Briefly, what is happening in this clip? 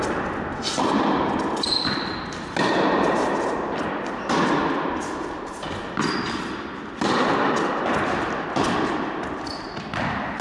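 Tennis rally.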